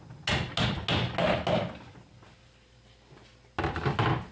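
Hammer driving small nails into a wooden drawer: five quick strikes in just over a second. Near the end come a few lighter knocks as the hammer is set down on the table.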